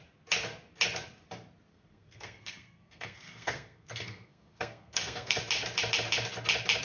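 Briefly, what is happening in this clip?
Olivetti Studio 46 manual typewriter being typed on: runs of rapid key and typebar clacks, broken by short pauses between words.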